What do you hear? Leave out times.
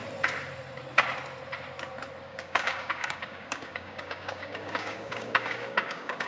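A car drives slowly past with its engine running.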